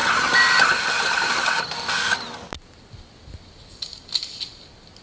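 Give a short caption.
Cutting plotter slicing clear bra protection film: its motors whine at shifting, stepping pitches with light clicks.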